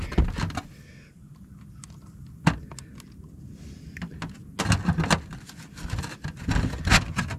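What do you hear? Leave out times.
Power drill driving screws through sheet-metal roof flashing.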